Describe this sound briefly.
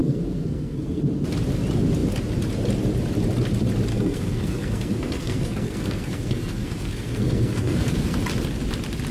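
Thunderstorm with heavy rain hissing over a deep, continuous rumble.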